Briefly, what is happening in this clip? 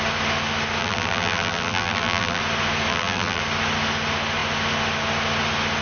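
Perkins diesel generator set running at steady speed, a constant engine hum with several fixed low tones and no change in pitch or level.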